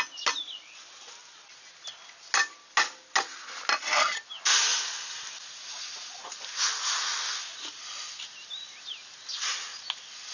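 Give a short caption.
A string of sharp clinks and knocks of dishes and cookware, some ringing briefly. A few short stretches of hiss come between them.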